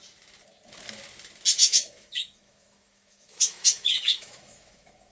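Budgerigars chirping in two short bursts of sharp, high calls about two seconds apart.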